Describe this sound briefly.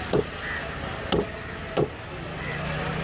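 A large curved chopping blade hacking through emperor fish pieces onto a wooden table.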